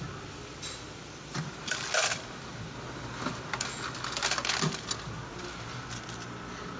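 Two quick runs of sharp clicks and clacks of hard objects, about one and a half seconds in and again around four and a half seconds in, over a steady background hum.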